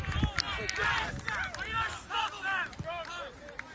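Several raised voices talking and calling out at a distance, with low rumbling bursts on the microphone early on.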